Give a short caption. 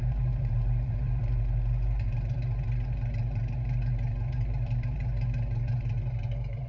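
1980 Toyota pickup's engine idling steadily, heard at the exhaust tip.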